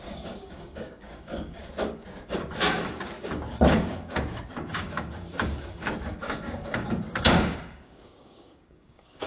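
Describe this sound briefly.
Sheet-metal roofing panel being folded and evened up by hand with hand seamers: irregular clanks and sharp taps of the tool on the metal, with scraping and rustling of the sheet between them.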